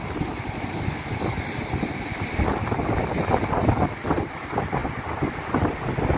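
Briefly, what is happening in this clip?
Sea waves breaking and washing on the shore, with wind buffeting the microphone.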